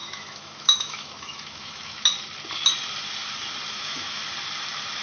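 Four sharp clinks of a metal utensil against the frying pan as raw-mango pickle is scraped into the hot oil with the stuffed green chillies, followed from about three seconds in by a steady sizzle.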